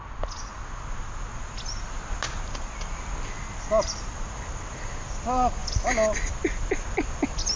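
A single sharp click of a golf iron striking the ball, a couple of seconds in, followed by a bird calling several short times.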